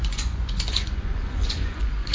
Adama Mickiewicza 1 street, Srem - secondhand shop
(binaural, please use headphones) recorded in a small shop with secondhand clothes. customers sliding plastic hangers with clothes, looking for a piece of clothing they like. small radio playing by the entrance, traffic noise from the street. (Roland r-07 + Luhd PM-01)